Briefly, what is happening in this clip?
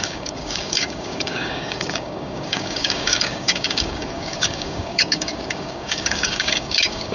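Irregular crisp clicks and rustles from an ice angler handling a short ice-fishing rod and line at the hole while playing a fish, with the rubbing of stiff winter clothing. They come in scattered clusters with quieter gaps between.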